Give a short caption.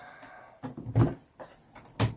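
Fingernails picking at stubborn packing tape on a cardboard box.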